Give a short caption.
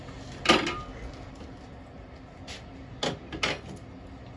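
A spoon clinking and scraping against a jar while Dijon mustard is scooped out: a series of short, sharp clinks at irregular intervals.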